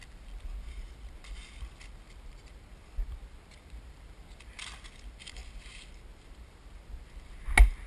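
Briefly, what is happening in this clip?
Light rustling of dry leaves and twigs.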